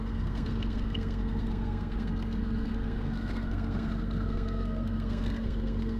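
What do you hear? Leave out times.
City bus engine running, heard from on board while the bus drives. Its note holds steady.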